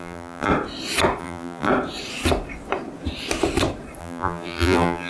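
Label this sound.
knife chopping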